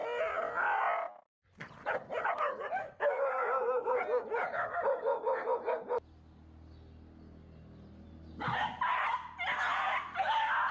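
Dogs barking and yelping in a run of short clips, each breaking off abruptly. About halfway through there is a quieter stretch with a low steady hum before the barking resumes.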